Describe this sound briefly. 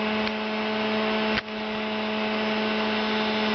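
Variable-speed electric motor spinning a wheel.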